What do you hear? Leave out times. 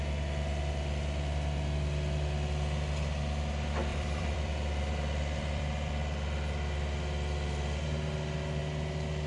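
2010 IHI 55NS midi excavator's diesel engine running steadily under load.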